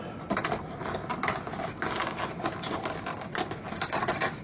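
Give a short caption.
Clear plastic packaging crinkling and clicking as a model train coach is worked out of its moulded tray and plastic sleeve by hand; irregular sharp crackles and clicks.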